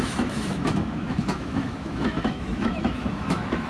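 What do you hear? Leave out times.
Steam tank locomotive hissing steam loudly.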